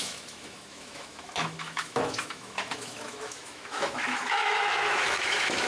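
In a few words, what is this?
peas pouring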